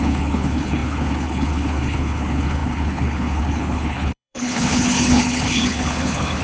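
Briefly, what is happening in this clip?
SANY SY215C crawler excavator's diesel engine running steadily as the machine works its tracks and boom to lower itself off a trailer.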